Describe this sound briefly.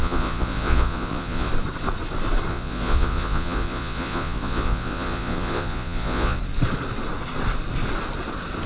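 Wind buffeting the microphone of a camera mounted on a towed kneeboard, mixed with water rushing and spraying under the board as it skims across a boat's wake at speed. The noise is steady, with a heavy low rumble, and surges and dips irregularly as the board rides the chop.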